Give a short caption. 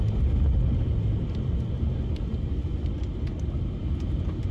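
Steady low rumble of a car driving along a road, heard from inside the cabin: road and engine noise.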